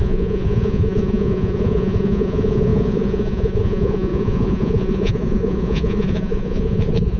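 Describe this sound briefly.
Motor scooter riding at a steady speed: a steady engine hum under loud wind rumble on the camera microphone.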